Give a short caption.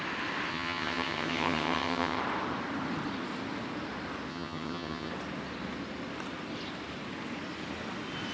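City street ambience: a steady hum of traffic on the road beside the sidewalk.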